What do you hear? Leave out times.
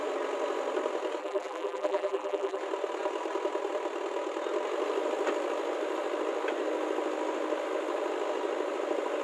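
Diesel engine of a JCB backhoe loader running steadily under load as it digs and swings its bucket, mixed with a tractor's engine idling, with a few faint clicks.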